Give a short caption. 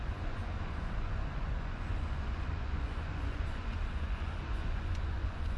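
Steady road noise inside a moving car's cabin: a deep, even rumble of engine and tyres with a light hiss from the wet street.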